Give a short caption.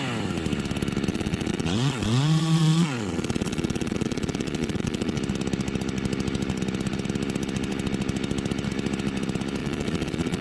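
G466 two-stroke chainsaw engine running while its carburetor is being tuned by screwdriver.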